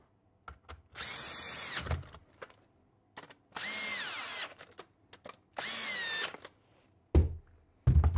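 Paslode IM350/90 gas nailer's battery fan motor whirring up three times for just under a second each as the gun is cycled, with no combustion bang: it is not firing, which the repairer traces to too little gas reaching it through a leaking stem adapter. Two low knocks follow near the end.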